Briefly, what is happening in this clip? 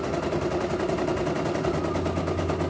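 CNY E900 portable embroidery machine stitching.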